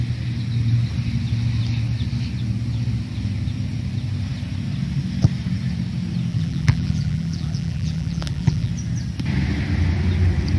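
Football kicks: two sharp thuds of a boot striking the ball about a second and a half apart midway, and a fainter one later, over a steady low outdoor rumble with birds chirping.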